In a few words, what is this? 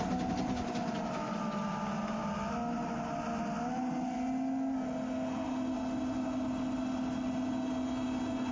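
drone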